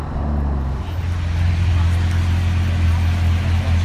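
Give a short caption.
Tuned Audi RS6 accelerating hard down a drag strip.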